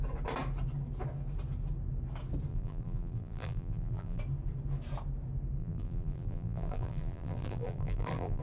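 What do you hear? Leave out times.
Gloved hands handling a 2020 Panini Zenith football card box and its foil-wrapped packs: scattered rustles and taps.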